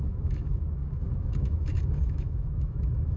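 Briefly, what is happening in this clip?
Car interior noise while driving on a snow-covered road: a steady low rumble of tyres and engine, with a few faint clicks scattered through.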